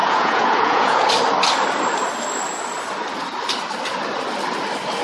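City street ambience: a steady hum of passing traffic and pedestrians, with a few faint short clicks and a brief faint high whine.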